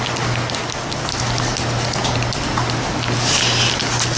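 A four-week-old French bulldog puppy smacking and lapping at wet puppy mush from a spoon: a run of small, irregular wet mouth clicks, busier near the end, over a steady low hum.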